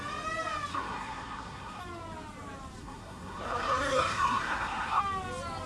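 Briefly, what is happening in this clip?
Police-car siren wailing from an American-style black-and-white police car.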